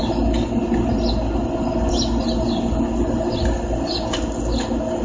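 Small birds chirping: short, high chirps every half second or so, over a steady low hum.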